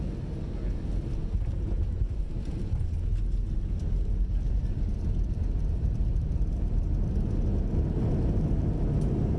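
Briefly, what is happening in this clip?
Cabin noise of an Airbus A320 rolling out along the runway after landing: a steady low rumble of the jet engines and running gear.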